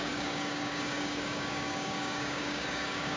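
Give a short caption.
Perun MDS-170 multi-rip circular saw machine, driven by two 45 kW electric motors, running steadily at speed with its gang of circular blades.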